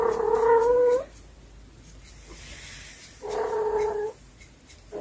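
Cat yowling during mating, the caterwaul of a female in heat being mounted by a tom. There are three drawn-out calls: a loud one over a second long that rises slightly at its end, another in the middle, and a short faint one near the end.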